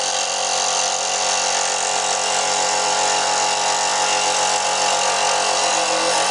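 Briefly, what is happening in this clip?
Dremel scroll saw running steadily with a hum, its reciprocating blade cutting through a piece of plywood.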